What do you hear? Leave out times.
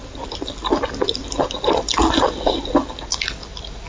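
A person chewing and biting raw leafy greens close to the microphone: many small, irregular crunches and clicks.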